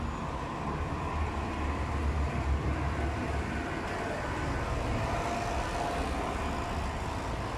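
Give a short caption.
Busy city avenue traffic: a steady low rumble of passing motor vehicles.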